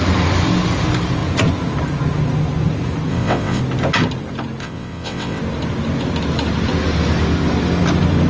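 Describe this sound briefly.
Sharp metallic clicks and taps of a screwdriver and fingers working inside an open microwave oven's chassis while the shorted high-voltage capacitor is swapped for a new one.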